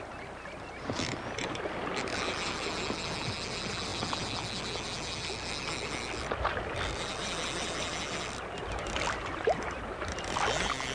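Fast-flowing stream water rushing steadily, with a few brief knocks, while a hooked trout is played on a fly rod.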